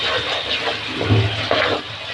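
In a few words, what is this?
stirring pan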